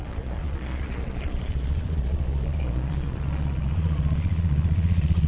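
A motor vehicle's engine running at steady pitch with a fast, even pulse, growing louder from about one and a half seconds in.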